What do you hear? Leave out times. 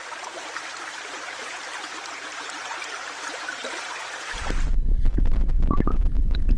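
Flowing river water: a steady rush that slowly grows louder.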